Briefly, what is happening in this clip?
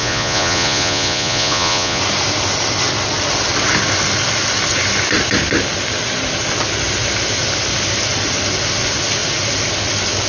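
Grated carrots frying in desi ghee in a non-stick wok, a steady sizzling hiss as they are stirred with a spatula: the roasting stage, with the carrots' own water cooked off.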